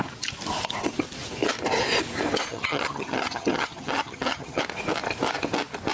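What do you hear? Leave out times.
Close-miked chewing of a mouthful of tobiko (flying fish roe) with sea grapes and sauce: a dense, irregular stream of tiny popping clicks as the eggs burst, mixed with wet mouth sounds.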